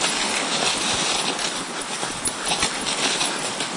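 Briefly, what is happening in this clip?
A dog sled running along a snow trail behind a team of huskies: a steady hiss and scrape of the runners over the snow, with a quick, irregular patter of the dogs' paws.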